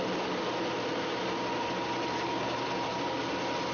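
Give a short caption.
Animal feed pellet mill running steadily: a loud, even mechanical drone with a thin high hum.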